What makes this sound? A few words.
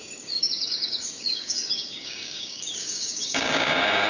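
birds, door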